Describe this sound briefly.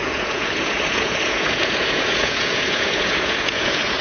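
Water pouring steadily from drainage pipes into a concrete irrigation canal.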